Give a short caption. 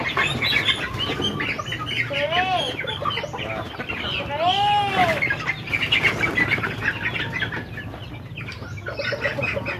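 Young Black Australorp chickens clucking and chirping busily while they are handled, with several loud rise-and-fall squawks and bursts of wing flapping.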